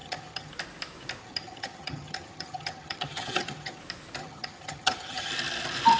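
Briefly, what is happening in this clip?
Brass movement of a 1920 Junghans mantel cuckoo clock ticking steadily and evenly.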